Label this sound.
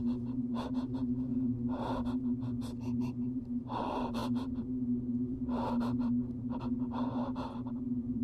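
breathing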